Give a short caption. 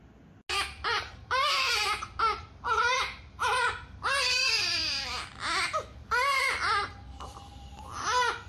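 A newborn baby crying.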